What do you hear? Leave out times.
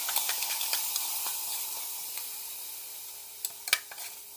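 Ground spices frying in hot oil with onions in an aluminium pressure cooker.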